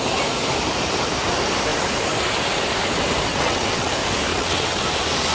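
Water rushing and splashing down a small stone-walled channel cascade, a steady, even roar of falling water.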